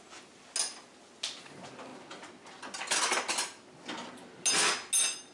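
Kitchen drawer opened and the metal utensils inside clattering as they are rummaged, with a few light clicks first and two sharp clinks about four and a half seconds in, the second one ringing.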